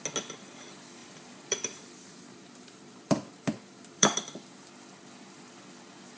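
Metal tongs clinking against a ceramic bowl of liquid nitrogen: about six sharp, ringing clinks in the first half, the loudest about four seconds in as a frozen strawberry is lifted out.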